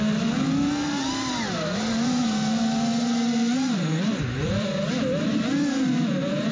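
The brushless motors of an FPV freestyle quadcopter (T-Motor F40 Pro4 1950kv on 6S, spinning 5-inch props) whining, the pitch sliding up and down with the throttle and dipping sharply a couple of times as the throttle is cut and punched again.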